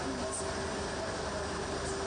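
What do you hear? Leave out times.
Steady hum of running industrial machinery in a production hall, with a couple of steady tones in it and a few faint short ticks.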